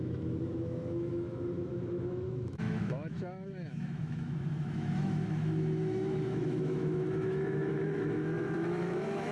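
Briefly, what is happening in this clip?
A pack of speedway race cars' engines running together, their pitch rising and falling as they circle the dirt track.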